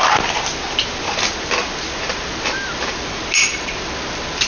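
Rustling and light clicking as a Jagarico potato-stick snack cup and its sticks are handled, with scattered small ticks and one sharp, louder click about three and a half seconds in.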